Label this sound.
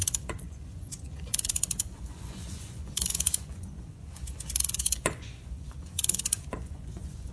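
ratchet wrench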